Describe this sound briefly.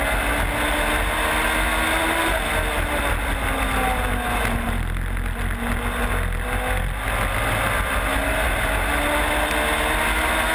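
Race car engine heard onboard at racing speed, its revs climbing along the straights and dropping back into each turn, over and over, with a steady rushing noise underneath.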